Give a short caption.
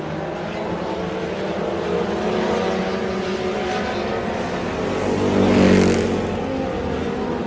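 Engines of several small stock cars racing around a dirt oval, their pitch rising and falling as they lap.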